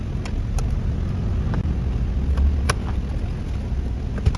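Scattered small clicks and taps of a screwdriver and parts while an Intel NUC mini PC is taken apart by hand, the sharpest click about two and a half seconds in, over a low steady hum.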